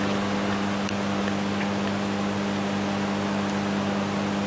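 Steady low electrical hum over a faint even hiss, with a single sharp click about a second in.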